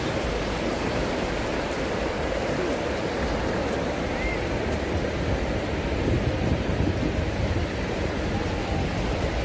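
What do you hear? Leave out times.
Waves breaking and washing up a sandy beach: a steady rushing noise, with wind rumbling on the microphone.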